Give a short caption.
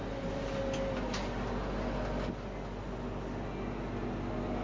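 Steady mechanical hum inside an enclosed Ferris wheel gondola, deep and even.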